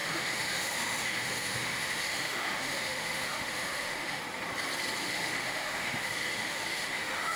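Glosil aerosol chain cleaner spraying onto a motorcycle drive chain in one long continuous hiss, cut off sharply near the end.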